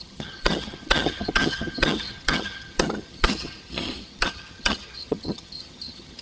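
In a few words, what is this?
hatchet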